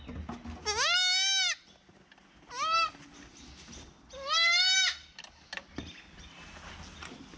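Goat kid bleating three times, high-pitched: a long call, a short one, then another long call, each rising in pitch as it starts.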